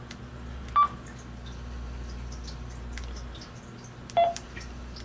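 Anytone AT-3318UV handheld radio's keypad beeping as its keys are pressed: short high beeps at the start and about half a second in, a lower beep about four seconds in, and another high beep at the end. The key tones show the reassembled radio powering and responding to its keypad.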